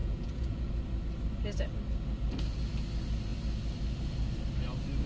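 Steady low rumble of a car's engine and tyres heard from inside the cabin as the car rolls slowly through a parking lot, with faint voices now and then.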